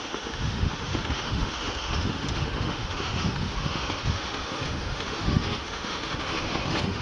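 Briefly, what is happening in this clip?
Wind buffeting the microphone over a steady scraping crunch of ice skates gliding on snow-covered lake ice.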